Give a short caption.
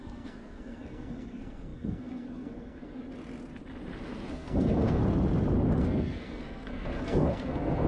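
Mountain bike riding a jump line, heard as wind rushing and buffeting over the camera microphone along with tyre and bike noise.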